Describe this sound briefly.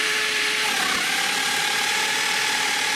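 A light wooden knock as an oak piece is set down.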